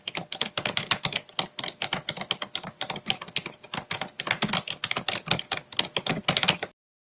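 Fast typing on a computer keyboard: a quick, continuous run of keystroke clicks that stops abruptly about seven seconds in.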